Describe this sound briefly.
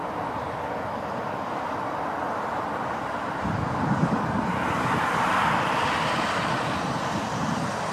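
Airbus A340's four CFM56 turbofan engines running at taxi power, heard from a distance as a steady rumble and whine.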